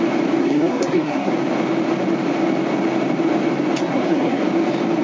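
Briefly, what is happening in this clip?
Steady cabin drone of a Boeing 767-300 airliner in flight, heard inside the cabin over the wing.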